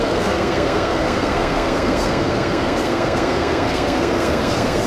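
NYC Low-V subway car running at speed through a tunnel, heard from inside the car: a loud, steady rumble of wheels on rail with scattered clicks over the rail joints.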